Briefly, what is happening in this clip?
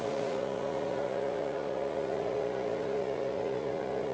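Gas backpack leaf blower running.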